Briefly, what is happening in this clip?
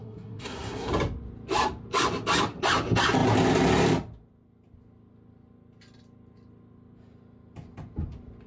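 Hand tool working wood.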